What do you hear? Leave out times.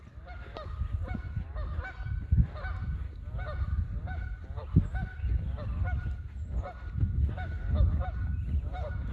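Bird calls repeated rapidly and almost without a break, with low thumps and rumble from footsteps and handling close to the microphone.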